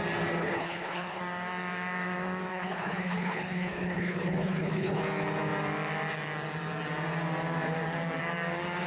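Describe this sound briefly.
Mini stock race cars' four-cylinder engines at racing speed, several at once, their notes rising and falling as the cars accelerate through the turns and pass the grandstand.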